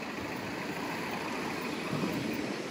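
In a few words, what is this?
traffic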